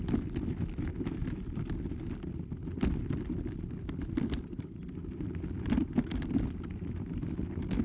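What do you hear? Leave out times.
Wind buffeting the microphone as a constant low rumble, broken by frequent sharp knocks and rattles from the camera jolting along a rough dirt trail at speed.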